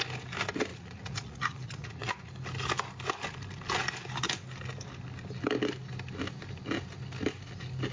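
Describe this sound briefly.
Hard ice being bitten and chewed.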